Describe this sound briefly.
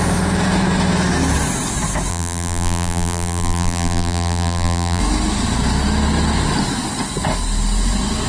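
Caterpillar D7R crawler dozer's diesel engine working under load while the machine tracks and pushes through mud and brush. The engine note swells and eases several times.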